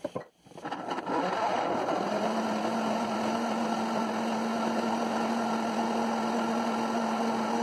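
Countertop blender running steadily, puréeing cooked beetroot and carrot with their cooking liquid. It starts about a second in, and a low steady hum under the whirr settles in shortly after.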